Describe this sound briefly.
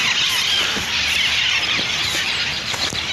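Outdoor ambience: birds calling over a steady hiss of wind on the microphone, with a few sharp knocks.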